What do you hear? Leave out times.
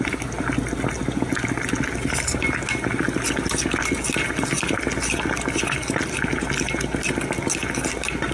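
Water boiling hard in a saucepan, with a glass measuring cup standing in it clicking and rattling against the pot in many small, irregular taps while a plastic spoon stirs the melted wax mixture inside the cup.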